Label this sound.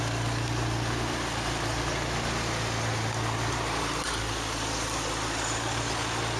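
car engine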